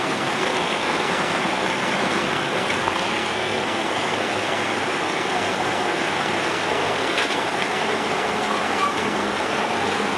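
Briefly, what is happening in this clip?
The 1930 Moore Speedcrane's Cummins diesel engine and machinery running steadily, heard from inside the cab.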